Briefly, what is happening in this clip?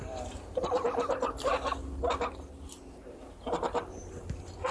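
Domestic geese giving a handful of short, quiet calls, separated by brief pauses.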